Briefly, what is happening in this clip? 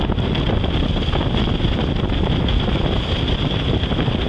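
Wind buffeting the microphone over the wash of choppy water around a moving sailboat, with a steady thin high whine running under it.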